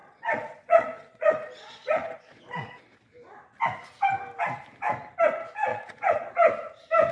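A dog barking over and over, about two or three short barks a second, pausing briefly about two and a half seconds in before starting again.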